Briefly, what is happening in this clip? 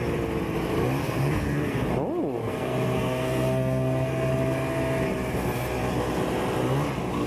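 Snowmobile engine under way across snow, revving up and down several times as the throttle is worked.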